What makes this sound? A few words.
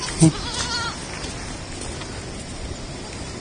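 goat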